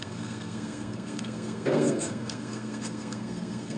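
Plastic Transformers Cliffjumper toy car being turned around by hand on a tabletop: soft rubbing and handling noise, with one louder short scrape about two seconds in, over a low steady hum.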